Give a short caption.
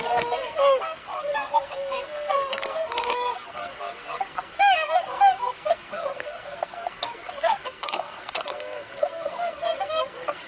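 A flock of whooper swans calling: many overlapping calls from many birds at once, going on without a break, some louder than others.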